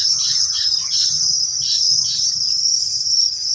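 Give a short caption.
Insects keeping up a steady, high-pitched chorus without a break, with scattered short ticks beneath it.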